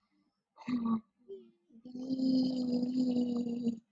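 A person's voice without words: a short vocal sound about a second in, then a long, steady, held vocal sound on one pitch for the last two seconds, like a drawn-out 'hmm' or 'ooh'.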